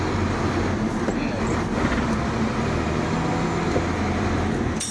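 Cab noise of a FAW heavy truck on the move, its diesel engine running steadily underneath. A short burst of hiss comes near the end.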